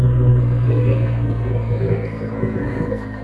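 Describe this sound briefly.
Straight-piped exhaust of a 2014 Ford Focus ST's 2.0-litre turbocharged four-cylinder, accelerating, heard from inside the cabin.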